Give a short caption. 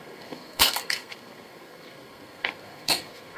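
Side cutters snapping the points off nails, several sharp snaps.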